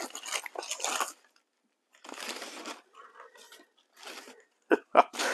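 Paper and plastic packaging crinkling, crunching and tearing as it is handled by hand, in uneven bursts with a short pause about a second in. Two brief sharp sounds come shortly before the end.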